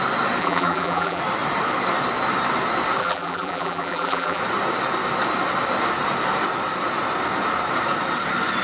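Cordless drill driving a Daddy Mill roller grain mill as it crushes pale ale malt: the drill's steady tone runs over a continuous grinding of grain, dipping slightly about three seconds in.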